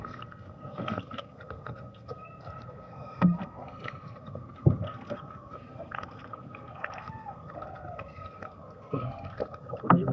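Scattered knocks and thumps in the hull of a small outrigger fishing boat as longline is hauled and a caught fish is dropped into the bottom, two sharper knocks standing out about three and a half and five seconds in. A faint steady high whine runs underneath.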